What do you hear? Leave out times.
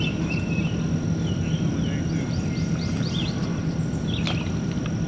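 Several songbirds chirping, short quick calls overlapping and repeating, over a low steady rumble.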